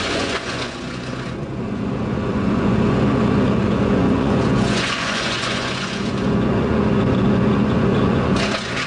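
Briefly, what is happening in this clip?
Wood chipper with a 13 HP Honda petrol engine running steadily, with loud bursts of shredding and rattling each time conifer branches are fed in and chipped: about five bursts.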